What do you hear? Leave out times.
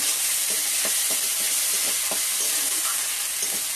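Ginger-garlic and dried-chilli spice paste sizzling in hot oil in a steel kadai.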